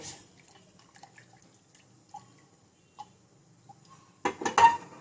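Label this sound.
saucepan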